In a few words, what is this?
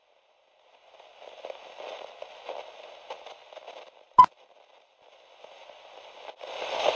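film crackle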